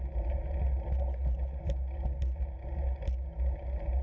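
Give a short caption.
Wind buffeting a moving fat bike's action-camera microphone as a steady, loud, deep rumble, with faint scattered ticks and crunches from riding over snow-covered lake ice.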